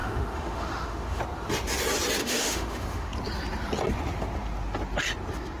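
A car's plastic inner wheel-arch liner being pulled back and flexed by hand, with a few scrapes and short clicks over a low steady rumble.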